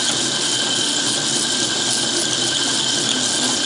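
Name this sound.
lathe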